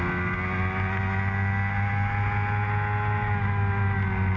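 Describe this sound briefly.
Motorcycle engine pulling hard down a straight, its pitch climbing slowly as the bike gains speed.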